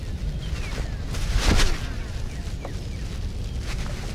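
Wind buffeting the microphone of a body-worn camera as a low, uneven rumble, with one louder rush of noise about one and a half seconds in.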